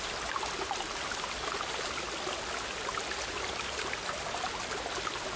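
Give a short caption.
Rocky mountain stream running over boulders, with small waterfalls pouring into pools: a steady rush and splash of water.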